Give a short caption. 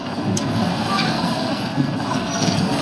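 Heavy truck's diesel engine running under load as the truck creeps over a rough, broken dirt road, a steady low rumble throughout.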